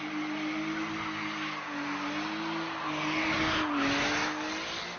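A drifting car: its engine held at high revs, the pitch wavering up and down as the throttle is worked, with tyres screeching as they slide, the screech swelling to its loudest about three and a half to four and a half seconds in.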